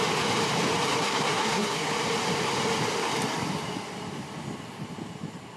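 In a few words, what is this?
freight train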